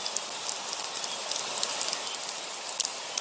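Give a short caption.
Heavy rain falling steadily: a dense, even hiss of rain with many sharp drop ticks scattered through it.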